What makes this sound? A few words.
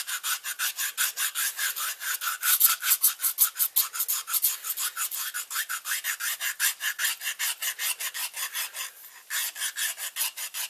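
file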